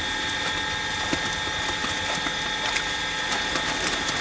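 A motorboat engine runs steadily across the water, a constant drone with a fixed whine, mixed with scattered light clicks and splashes.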